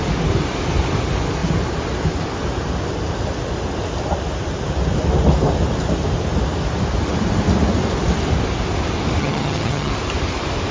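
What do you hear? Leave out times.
Tahquamenon Falls: a wide waterfall pouring over a ledge, a loud, steady, deep rush of falling water.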